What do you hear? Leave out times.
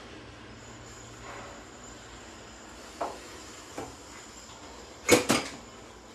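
Scattered kitchen knocks and clatters over a steady background hum.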